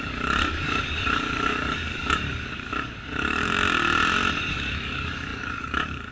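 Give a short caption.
Honda XR single-cylinder four-stroke enduro motorcycle running on a gravel trail, engine note rising and falling with the throttle, with stones and the bike's chassis clattering now and then.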